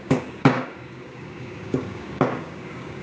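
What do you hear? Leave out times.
Meat cleaver chopping a roast chicken on a cutting board: about a dozen sharp knocks in quick groups of two or three, over a steady background hum.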